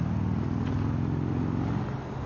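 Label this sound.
diesel locomotive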